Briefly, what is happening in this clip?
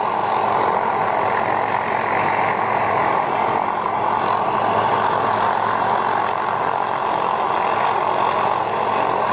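Helicopter hovering, its engine and rotor making a loud, steady drone that does not change.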